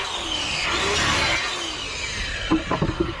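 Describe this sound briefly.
Handheld electric circular saw cutting old wooden boards, its whine dropping and recovering as the blade loads and frees with each cut.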